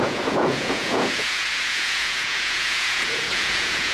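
Steam locomotive letting off steam from its cylinders: a steady hiss that settles in about one and a half seconds in.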